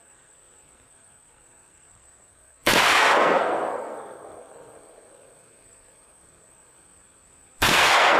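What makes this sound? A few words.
rifle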